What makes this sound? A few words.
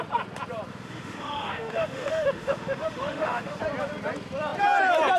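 shouting crowd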